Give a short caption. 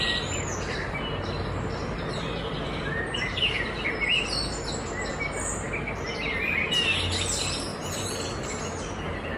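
Birds chirping repeatedly in short, scattered calls, over a steady faint hum and background hiss.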